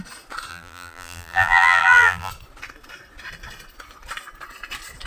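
A rooster crows once, about one and a half seconds in, a short pitched call that stands out over a quiet background.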